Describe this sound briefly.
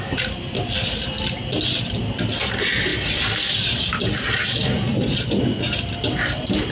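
Soaked rice being tipped and scraped by hand from a steel bowl into a pot of hot water, with uneven splashing and a few light clicks of the bowl against the pot.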